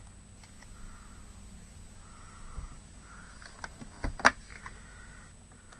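Soft, regular breathing close to the microphone, with a few small clicks from handling craft materials at a desk and one sharp click about four seconds in.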